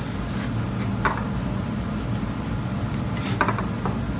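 Steady low room hum with two faint short clicks, about a second in and again near three and a half seconds in, from small hand movements while eyeshadow is swatched onto the forearm.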